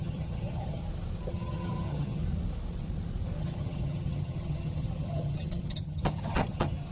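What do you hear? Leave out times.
Steady low background rumble.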